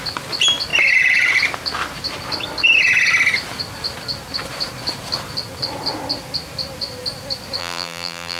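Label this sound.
bird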